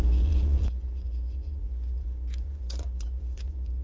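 A few faint, short plastic clicks of a Zig Real Brush marker's cap being pulled off and handled, the clearest about three seconds in. Before them a low hum drops away suddenly about a second in.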